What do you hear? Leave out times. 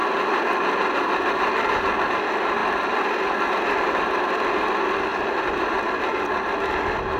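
A small boat motor running steadily with a whine, over splashing water and rumble on the microphone.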